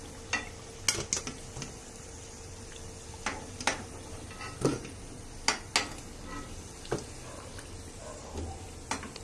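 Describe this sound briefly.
Oil sizzling as stuffed pastries deep-fry in a kadhai, with a perforated steel skimmer clinking sharply and irregularly against the pan and a steel plate.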